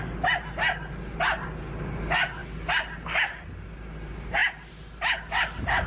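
A dog barking repeatedly: about a dozen short, sharp barks at uneven intervals.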